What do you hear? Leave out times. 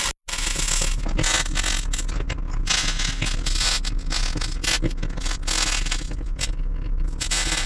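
Soldering iron melting solder onto freshly fluxed joints of a leaded glass panel, with a steady fine crackle of the flux and solder at the hot tip. A few clicks and a hiss come first.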